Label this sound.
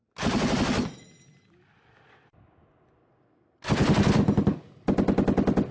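machine gun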